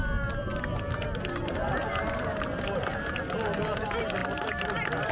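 A crowd of fireworks spectators talking and exclaiming over one another just after a shell's burst, with scattered faint crackles.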